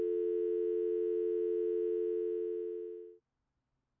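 A steady telephone dial tone, the signal that the line is working, which cuts off about three and a half seconds in.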